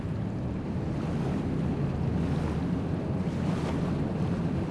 Duna River Ship Beach ZOOM0003
River Ship Beach
Ship, Peoples, beach, soundscape, field-recording, Humans, waves, Peaceful